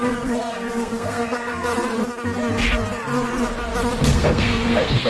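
A steady buzzing drone held at one pitch, with short wavering notes over it and a rougher, noisier stretch in the second half.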